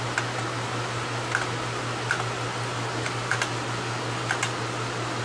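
Buttons on an RV entertainment-center radio being pressed to switch it to radio: about eight short, sharp clicks at irregular gaps, over a steady low hum.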